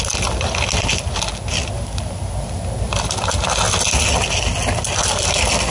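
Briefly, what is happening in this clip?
Small pet rodent burrowing through wood-shaving and paper bedding: irregular rustling, scratching and crunching of the bedding.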